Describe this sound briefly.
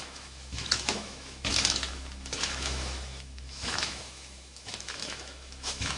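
Footsteps crunching over fallen plaster and debris on a corridor floor: irregular crunches.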